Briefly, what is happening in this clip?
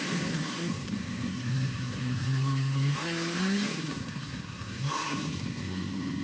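Ski-Doo two-stroke 600 cc snowmobile engines running and revving, rising and falling in pitch again and again as the sleds accelerate and throttle off. The sound comes in several separate short runs.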